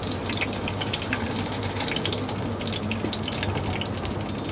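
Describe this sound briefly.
Hot oil sizzling and crackling in a kadhai as deep-fried, breadcrumb-coated chicken pieces are lifted out with a wire mesh skimmer, the crackle easing off gradually.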